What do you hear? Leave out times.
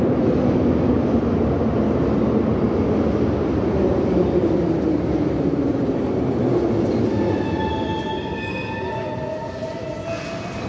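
An 81-717 'nomernoy' metro train pulls into the station.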